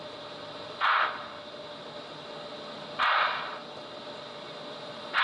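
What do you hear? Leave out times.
Sound decoder in an HO-scale model of an SNCF class 241 A steam locomotive crawling at speed step 1, playing slow steam exhaust chuffs through the model's small loudspeaker.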